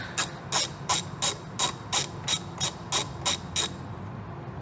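Ratchet wrench clicking in an even rhythm, about three clicks a second, while backing a 10 mm nut off a side-mirror mounting stud; the clicking stops about three and a half seconds in.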